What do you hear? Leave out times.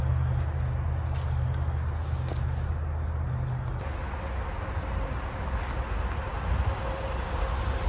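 Insects trilling in a steady, continuous high-pitched chorus, over a low steady rumble.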